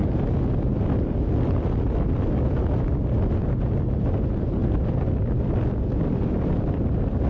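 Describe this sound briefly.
Steady rush of wind buffeting the microphone, mixed with road noise from the moving vehicle carrying the camera.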